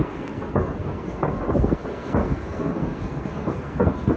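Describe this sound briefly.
Distant fireworks going off all over a city.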